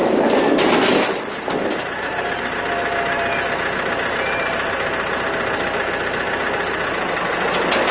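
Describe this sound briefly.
Loader tractor's diesel engine running steadily as it drives up the ramps onto a flatbed trailer.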